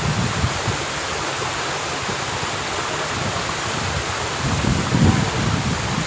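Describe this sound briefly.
Waterfall pouring down a rock face and splashing into a pool: a steady rushing hiss.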